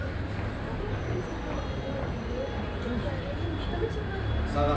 Le Passage, Tunis, Tunesien - tunis, ticket seller
At the entrance of the shopping mall. The sound of the voice of a ticket seller.
international city scapes - social ambiences and topographic field recordings
2 May, ~18:00